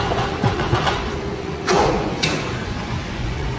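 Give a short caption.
Sawmill log carriage rolling along its steel rails with a sawn timber block on it, toward a running horizontal bandsaw.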